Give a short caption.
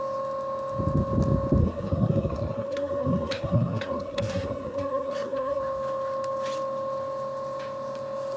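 A steady high-pitched hum with one overtone.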